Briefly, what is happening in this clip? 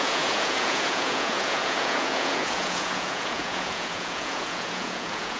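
Waves and churning water in a rough inlet, with the steady hum of boat outboard engines running under the water noise.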